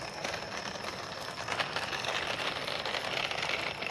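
Plastic toy dump truck pulled on a string, its wheels rolling steadily over concrete paving blocks.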